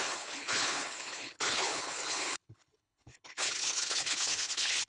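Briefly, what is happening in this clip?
Sandpaper rubbed by hand over plywood in short back-and-forth strokes, smoothing the back of a board drilled with small pilot holes.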